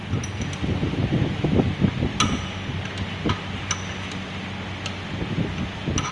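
Sharp metallic clinks and ticks, about half a dozen spread irregularly over several seconds, as metal parts and hand tools are handled on a bare car engine during repair, over a low rumbling background.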